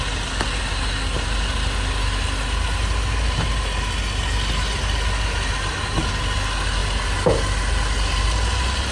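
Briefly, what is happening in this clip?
Solar-panel cleaning robot running over wet panels: a steady mechanical hiss and whir from its drive and spinning bristle roller brushes, with a faint steady whine.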